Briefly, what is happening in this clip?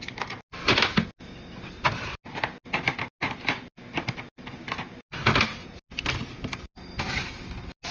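Plastic-wrapped food packages and clear plastic bins being handled and set into a refrigerator.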